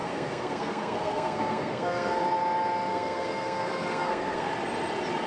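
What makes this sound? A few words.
horn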